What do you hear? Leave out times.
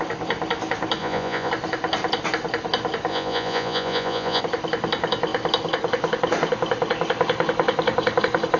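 Small model hot air engine running steadily, its moving parts making a fast, even mechanical ticking.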